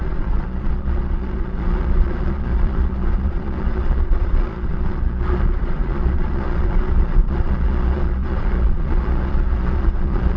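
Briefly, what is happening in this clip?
Steady rumble of wind and road noise from a moving vehicle, heavy in the low end, with a faint steady hum.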